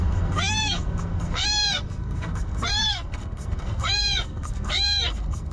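A very young kitten meowing in distress as it is held and sprayed. The cries are loud and high, each rising then falling in pitch, about one a second, five in a row.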